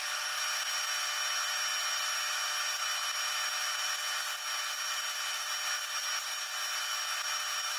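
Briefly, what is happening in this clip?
Steady hiss with a constant high-pitched electrical whine, unchanging throughout.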